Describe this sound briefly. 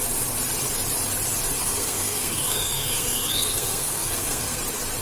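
Steady hiss from a pot of mutton simmering on a lit gas stove burner.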